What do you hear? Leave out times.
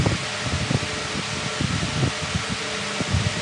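Electric fan running with a steady hiss and hum, with frequent soft knocks and rubs of hands handling things close to the microphone.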